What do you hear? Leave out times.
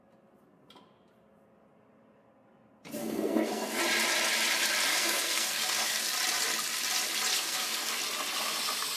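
Commercial toilet with a chrome flushometer valve flushing: a light click.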